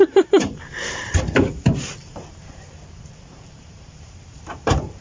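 A few scattered knocks and thumps, two stronger ones near the end.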